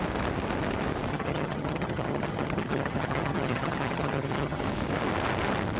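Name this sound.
drone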